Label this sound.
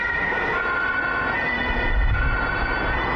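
siren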